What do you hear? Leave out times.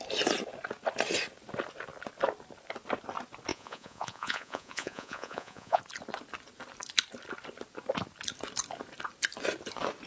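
A person eating braised meat: repeated wet bites, chewing and lip smacks in irregular clusters.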